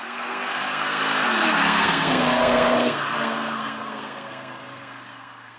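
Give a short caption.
2004 Pontiac GTO's LS1 V8 with long-tube headers and a Flowmaster cat-back exhaust, accelerating hard past the microphone.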